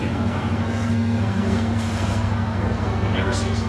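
Steady low mechanical hum at an even level, with faint voices in the background.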